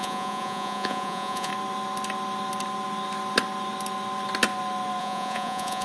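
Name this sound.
servo motor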